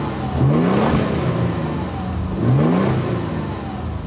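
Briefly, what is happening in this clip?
2023 Toyota Tundra 1794 Edition's 3.4-litre twin-turbo V6 heard at its single exhaust outlet, idling steadily.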